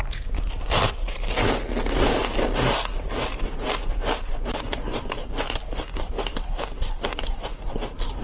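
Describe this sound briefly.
Close-miked crunching of dense reshaped ice being bitten and chewed: quick runs of crisp cracks and crackles.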